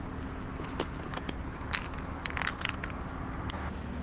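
Scattered light clicks and taps as cardboard firecracker tubes are handled and set down on asphalt, over a steady low background rumble.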